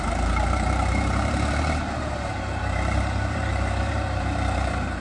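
Diesel tractor engines working under load as a Mahindra 575 DI tows a mud-stuck Eicher tractor and its loaded trolley: a steady low engine note that eases slightly about two seconds in.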